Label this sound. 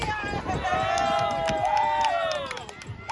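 shouting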